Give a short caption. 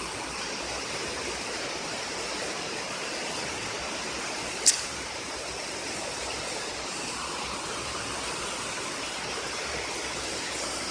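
Steady rushing of river water spilling over a low-water bridge.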